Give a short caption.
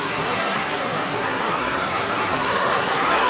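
Steady city road traffic noise.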